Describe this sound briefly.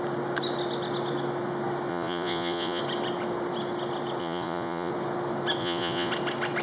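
Hispaniolan woodpeckers calling in short runs of rapid repeated chattering notes, three or four runs.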